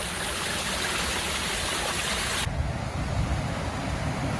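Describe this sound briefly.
Rushing stream water running fast and foaming, a steady noise with a low rumble underneath.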